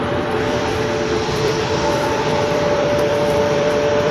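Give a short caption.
Steady machinery drone with two constant hum tones over a wide noise, unchanging throughout.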